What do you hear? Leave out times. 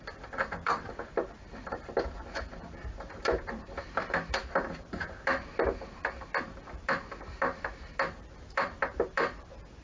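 Irregular clicks and taps of a screwdriver turning long screws into the plastic casing of a Tacx Flux smart trainer.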